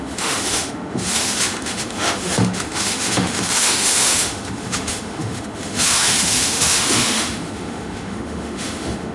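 Soft linen saree fabric rustling as it is unfolded and spread out by hand, in a run of uneven swishes, loudest about five and a half seconds in.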